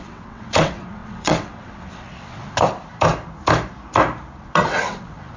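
A cleaver chopping a green pepper into pieces on a wooden cutting board: about eight separate knife strokes, three spaced out, then a quicker run of five.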